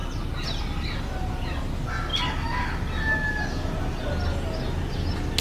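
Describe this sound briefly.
Dawn birdsong: scattered chirps.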